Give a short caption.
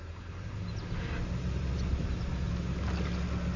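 An engine running steadily at low revs.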